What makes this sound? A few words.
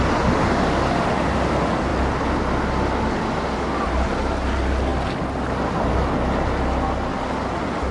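ocean waves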